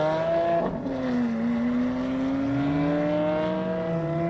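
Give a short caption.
V12 supercars, among them a Lamborghini Aventador and a Ferrari 599, accelerating hard away one after another, each engine revving up through the gears with the pitch climbing and dropping back at every upshift.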